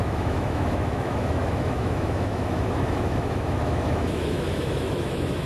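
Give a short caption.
Steady low rumble of a diesel freight train.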